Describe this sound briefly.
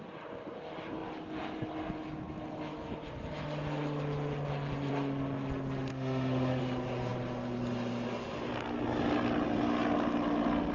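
Aircraft passing low overhead.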